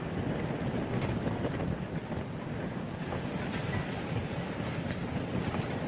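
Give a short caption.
Many ice balls knocking and grinding against one another as the shallow waves move them, a dense continuous clatter of small clicks, with wind on the microphone.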